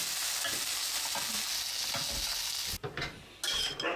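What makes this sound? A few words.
frying fish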